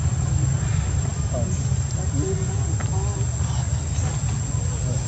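Steady high-pitched insect drone, with a constant low rumble and faint wavering voices in the background.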